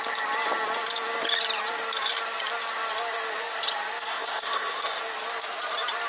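A steady, even buzzing hum with many overtones, with scattered sharp clicks and ticks over it.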